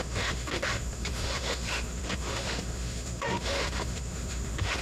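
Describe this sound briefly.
Steady high-pitched insect drone, with irregular knocks and scrapes from work going on.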